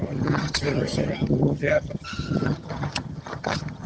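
Low voices of people talking, with footsteps on a gravel path and two sharp clicks, one early and one near the end.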